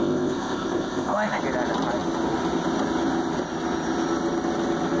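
Engine of a Crown Supercoach Series 2 school bus running with a steady hum, heard from inside the passenger cabin, with brief faint voices over it about one and a half seconds in.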